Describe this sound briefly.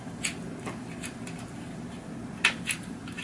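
Light metallic clicks and ticks of bicycle spokes knocking against each other and the rim as a spoke is worked into place while lacing a front wheel.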